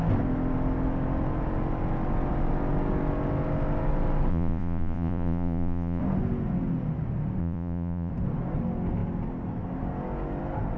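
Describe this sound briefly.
Aston Martin GT4 race car's V8 engine under hard acceleration, its pitch climbing through the revs and dropping back at each upshift.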